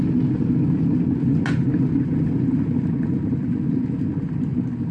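Glass electric kettle at a full rolling boil, a steady low rumbling of churning water. Its switch clicks off sharply about one and a half seconds in, and the boiling rumble carries on.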